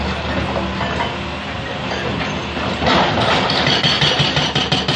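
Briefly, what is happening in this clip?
Tracked excavator's diesel engine running while its hydraulic rock breaker hammers rock in fast, even blows.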